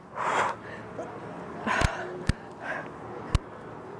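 A person's heavy breathing during a core exercise: short forceful exhales, the strongest about half a second in and fainter ones later. Three sharp clicks come about two, two and a half and three and a half seconds in.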